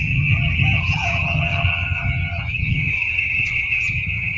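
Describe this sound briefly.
Steady, high-pitched trilling of an insect chorus, with wind buffeting the microphone in uneven low gusts.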